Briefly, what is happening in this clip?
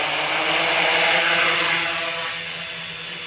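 Quadcopter motors and propellers whirring in flight, their pitch sliding down and up with the throttle.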